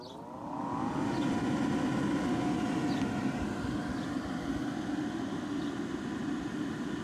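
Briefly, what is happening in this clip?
Electric bouncy-castle blower switched on with a click.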